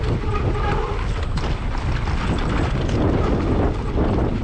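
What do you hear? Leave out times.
Mountain bike rattling down a rough trail: tyres rumbling over dirt and rock, with the chain and frame clattering and wind buffeting the microphone.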